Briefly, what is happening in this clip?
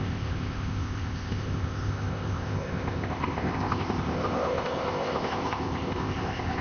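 Engine of a yellow tracked tractor running steadily, with a faint higher whine that comes and goes.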